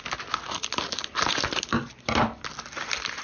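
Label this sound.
bubble mailer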